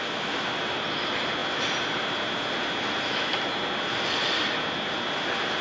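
Audience applause: a steady burst of clapping from a room full of people that starts as soon as the speaker finishes a line and keeps going at an even level throughout.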